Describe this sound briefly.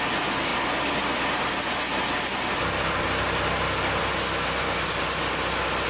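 Small petrol engine running steadily, driving a homemade rice-threshing drum, with a loud rushing hiss as rice stalks are beaten and straw is thrown out.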